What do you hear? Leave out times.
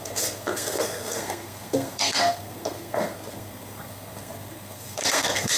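Small clicks, taps and scrapes of handling charcoal teeth-whitening supplies, spaced out with quiet gaps.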